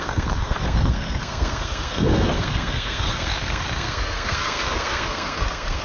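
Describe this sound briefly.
Wind buffeting the microphone of a camera carried by a moving skier, a gusty low rumble, with the hiss of skis sliding over groomed snow.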